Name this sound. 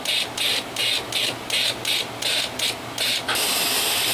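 fuel injector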